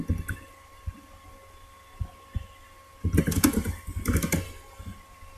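Pen writing on notebook paper: scattered light taps and bumps, then a run of quick scratching strokes about halfway through. A faint steady hum lies underneath.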